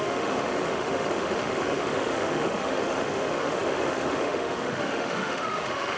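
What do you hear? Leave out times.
Compact tractor's engine running a PTO-driven three-point post hole auger boring into clay, a steady mechanical drone with frequent clicks and knocks from the driveline and digging.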